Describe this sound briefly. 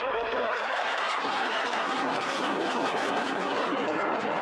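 Saab JAS 39 Gripen's single Volvo RM12 turbofan heard from the ground as the fighter manoeuvres in a display. It is a loud, steady rush of jet noise with a rough crackle running through it.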